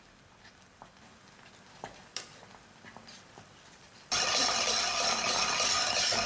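Thick caramel bubbling in a saucepan, with a few faint pops and ticks. About four seconds in, a much louder wire whisk starts, stirring and scraping briskly through the thick caramel in the pan.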